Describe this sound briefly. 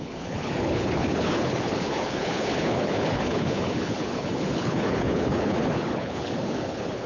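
Ocean surf.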